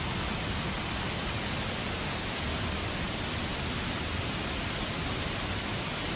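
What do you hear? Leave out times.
Steady rush of a waterfall and stream.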